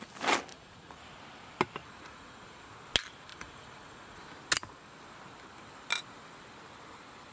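A short rustling burst, then four sharp clicks or knocks about a second and a half apart, over a steady faint hiss.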